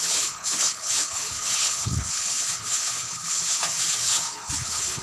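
Clear plastic wrapping crinkling and rustling as it is pulled off and bunched up by hand, with low handling thumps about one and a half seconds in and near the end.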